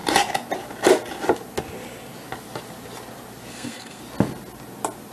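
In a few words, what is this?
box handling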